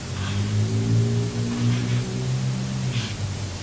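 A man's low, closed-mouth hum, held for about three seconds with small steps in pitch, then fading out.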